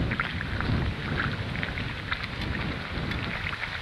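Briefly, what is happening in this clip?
Pakwan deep-frying in hot oil: a steady sizzle dotted with many small crackles and pops, with a low rumble underneath.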